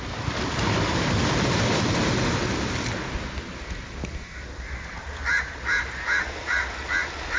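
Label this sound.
ocean waves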